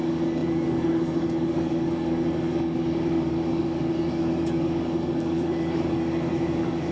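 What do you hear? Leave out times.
Airliner cabin noise in cruise: the steady drone of the jet engines and rushing airflow, with a constant low hum.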